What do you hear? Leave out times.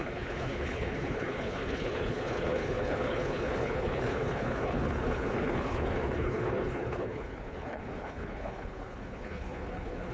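Preserved CIÉ 141 class diesel-electric locomotives B141 and B142 running, their EMD two-stroke engines working as they move, across several clips joined by abrupt cuts.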